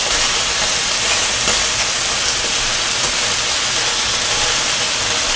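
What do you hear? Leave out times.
Pork belly slices frying on a hot griddle, with a steady sizzle.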